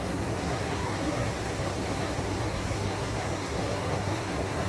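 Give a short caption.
Steady flight-deck noise of an ATR 72-500 in cruise: the constant drone of its turboprop engines and propellers with airflow hiss, heard from inside the cockpit, with a low steady hum throughout.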